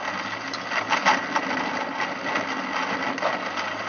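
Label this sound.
blender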